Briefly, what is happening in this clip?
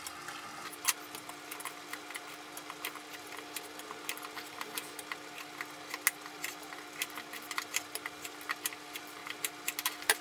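Kitchen work: metal utensils, pots and a knife on a cutting board knocking and clinking irregularly over a steady hum.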